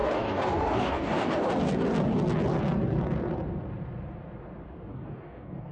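Saab JAS 39 Gripen fighter jet's engine roaring overhead during a display manoeuvre, with a harsh crackle for the first three seconds. The roar then fades to a duller, lower rumble as the jet pulls away.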